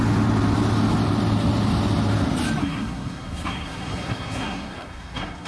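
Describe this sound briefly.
Tipper truck's diesel engine idling.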